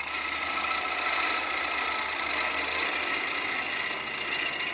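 Bowl gouge cutting the inside of a spinning wooden bowl on a wood lathe: a steady hiss of wood being cut and shavings coming off, over the low hum of the lathe. The gouge is moving slowly toward the slow-turning centre so the edge cuts the fibres cleanly instead of tearing them.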